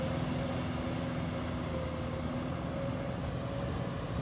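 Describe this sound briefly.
Kubota M6040 tractor's diesel engine running steadily under load as it pulls a KRX 183 rotary tiller through flooded paddy mud.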